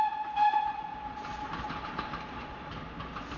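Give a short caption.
GWR small prairie tank steam locomotive hauling coaches past: a steady working rumble and clatter with a fast even beat.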